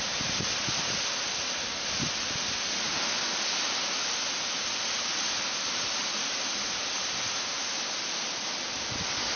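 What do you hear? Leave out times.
Torrential wind-driven rain of a microburst thunderstorm.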